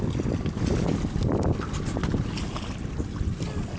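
Wind buffeting the microphone over water moving around a small aluminium boat, a steady low rumble with one brief louder burst of noise about a second in.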